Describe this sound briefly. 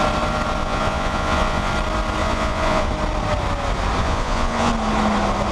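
BMW E30 race car's inline-six engine pulling hard on track, heard from inside the car over heavy wind and road rumble.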